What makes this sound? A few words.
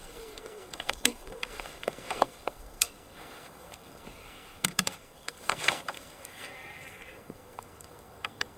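air rifle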